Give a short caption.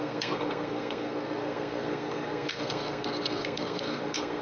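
Irregular clicking as Morse code (CW) is keyed through a transceiver and linear amplifier, the clicks coming in short groups, over a steady low hum.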